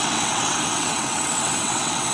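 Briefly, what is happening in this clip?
Boeing CH-47 Chinook's twin turboshaft engines running steadily on the ground before take-off: a high, steady turbine whine over an even rush.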